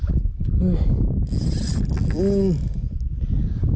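Spinning fishing reel ratcheting with rapid clicks as a hooked barramundi pulls against the bent rod, with a brief high hiss in the middle.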